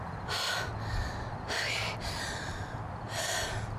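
A woman crying in three gasping, breathy sobs, about a second and a half apart.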